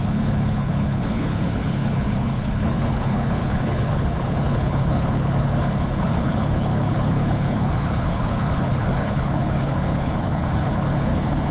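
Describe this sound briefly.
Small motorcycle's engine running steadily while riding, with an even rush of road noise.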